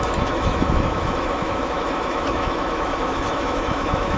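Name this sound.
hand tools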